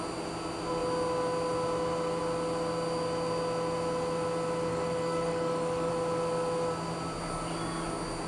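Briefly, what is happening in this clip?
CNC vertical mill cutting a metal block under flood coolant: a steady spindle whine over a constant coolant hiss.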